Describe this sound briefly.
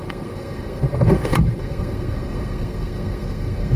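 A string of plastic clicks and knocks from a 2021 Toyota GR Yaris's cabin trim being handled: the glovebox lid, the sun visor and the inner door handle.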